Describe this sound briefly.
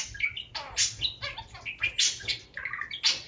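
Budgerigar chattering.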